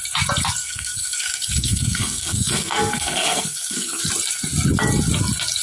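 A steel ladle stirs sliced onions and green chillies frying in oil in an aluminium pot, with scrapes and clinks of the ladle against the pot and a faint sizzle. There are two heavier stirring strokes, about two seconds and five seconds in.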